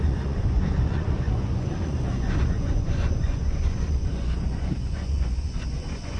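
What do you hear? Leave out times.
Steady low rumble of a vehicle moving along a road, with wind buffeting the microphone and a faint steady hum above it.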